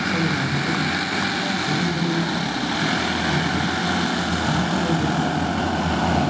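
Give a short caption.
Twelve O.S. FS-62V four-stroke glow engines of a giant-scale RC Dornier Do X flying boat model running together while it taxis on grass, a loud, steady multi-engine drone.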